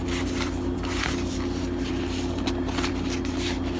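Paper stationery cards and envelopes being handled and shuffled: soft rustles with a small tap about a second in, over a steady low hum.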